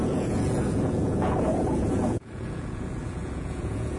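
Wind rushing over the microphone mixed with road and traffic noise from a moving vehicle on a wet road. The sound drops out sharply for a moment about two and a half seconds in, then returns.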